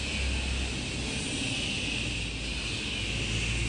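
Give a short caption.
Chalk scraping and squeaking on a blackboard as equations are written, in long scratchy strokes with brief pauses, over a steady low hum.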